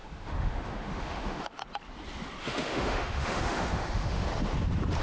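Wind buffeting the microphone over the wash of waves on the shore, swelling from about halfway through. A quick cluster of three sharp clicks comes about one and a half seconds in.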